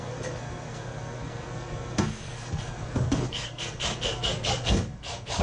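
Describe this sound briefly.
Knocks and tapping from a bathtub being worked into place and fastened.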